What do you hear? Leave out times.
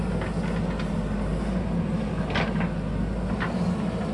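Diesel engine of a JCB backhoe loader running steadily while digging into a hillside.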